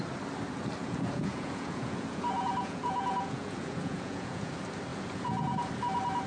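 A telephone ringing with a double-ring cadence: two short rings close together, heard twice about three seconds apart. Under it runs a steady low rumble and hiss, with a few muffled thumps at the very start.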